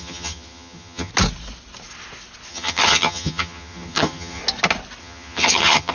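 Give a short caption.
Plastic dashboard trim around a Honda Ridgeline's radio being pried loose with a plastic pry tool. There are scattered clicks and snaps as the trim clips let go and the panel shifts.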